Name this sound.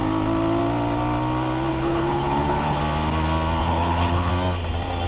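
moped engine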